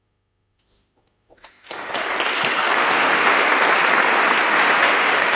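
Audience applause: after a near-silent pause, the clapping starts about two seconds in and keeps going steadily.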